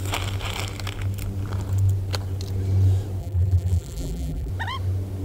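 Australian magpie giving a brief soft call of a few quick rising notes about four and a half seconds in, over a steady low hum; a light rustle about half a second in.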